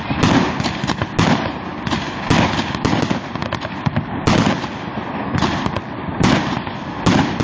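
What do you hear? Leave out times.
Many fireworks going off in quick succession.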